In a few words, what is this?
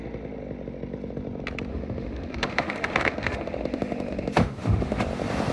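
chainsaw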